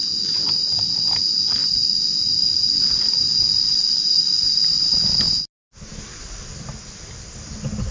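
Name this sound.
insects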